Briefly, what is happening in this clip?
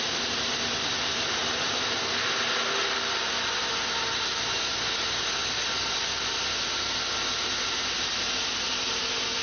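Large water-cooled diamond disc block saw running steadily through a granite block: a continuous loud grinding hiss with a steady hum under it.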